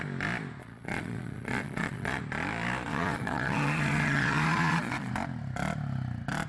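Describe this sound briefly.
Honda XR250 Tornado single-cylinder four-stroke dirt bike with an aftermarket Belparts exhaust. It is first ridden with the revs rising and falling, over scattered clicks and crackles.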